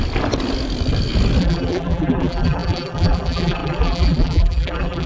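Full-suspension Mondraker Foxy mountain bike rolling fast down a dirt forest trail: a steady rumble of knobby tyres on packed dirt, with the chain and frame rattling over bumps.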